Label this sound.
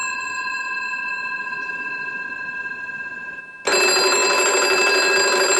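telephone bell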